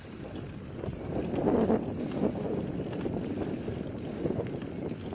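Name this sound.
wind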